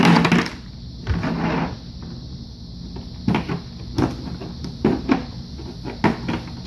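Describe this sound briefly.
Clear plastic packaging crinkling and rustling as a Play-Doh set is unwrapped by hand, with scattered light knocks of plastic Play-Doh tubs set down on a plastic table.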